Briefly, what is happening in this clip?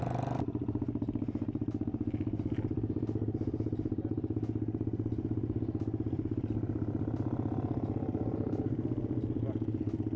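125cc pit bike's single-cylinder engine running at fairly steady revs as it is ridden, heard from on board with an even pulsing beat.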